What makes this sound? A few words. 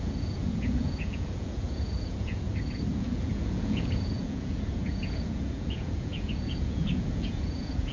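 insects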